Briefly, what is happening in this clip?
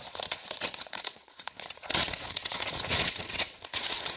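Padded paper envelope being handled and torn open by hand: a long run of crinkling and crackling, broken by a few short pauses.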